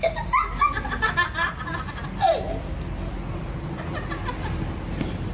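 A person laughing heartily, a quick run of ha-ha pulses for about two seconds that ends on a falling note about two and a half seconds in.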